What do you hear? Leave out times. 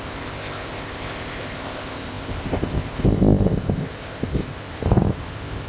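Busy city-street traffic: a steady low rumble of cars and buses, with passersby talking faintly.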